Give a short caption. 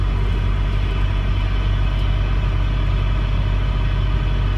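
Steady low drone of a car's engine and tyre noise heard from inside the cabin while driving.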